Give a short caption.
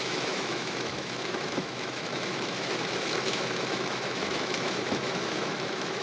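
Heavy rain falling steadily and splashing on the ground.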